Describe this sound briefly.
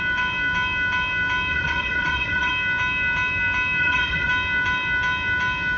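Railroad grade-crossing bell ringing fast and steadily, over the low rumble of a Union Pacific limestone freight train rolling through the crossing.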